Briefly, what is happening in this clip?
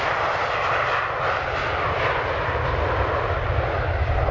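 Bombardier BD-700-1A10 business jet's twin Rolls-Royce BR710 turbofans running at takeoff power through the takeoff roll, lift-off and climb-out.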